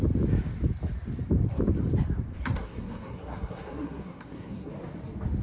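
A pigeon cooing, louder in the first half.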